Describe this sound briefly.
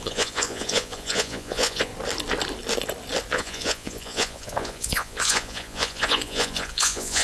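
Close-miked biting and chewing of sauce-coated boiled corn on the cob: a steady run of small crunchy, wet chewing clicks.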